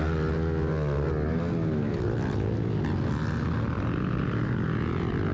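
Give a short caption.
Onboard sound of a small four-stroke pit bike engine racing, heard from the bike itself: the revs climb and drop again and again as the rider accelerates, shifts and backs off for corners.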